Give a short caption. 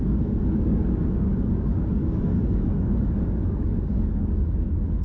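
Steady low rumble of engine and airflow noise inside the cabin of a Boeing 737 MAX 8 with CFM LEAP-1B engines, coming in to land.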